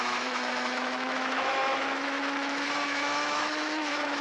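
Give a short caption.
Racing motorcycle engine heard from on board at full race pace. Its note climbs and drops sharply several times with throttle and gear changes, over steady wind rush on the microphone.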